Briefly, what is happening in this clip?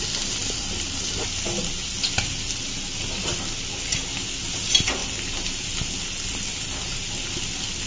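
Chickpeas frying in a kadai on a gas stove: a steady sizzling hiss, with a few sharp knocks, the loudest one late on.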